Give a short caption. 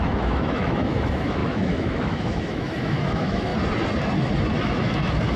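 Boeing 787 with Rolls-Royce Trent 1000 turbofans running at taxi power as the jet taxis close by.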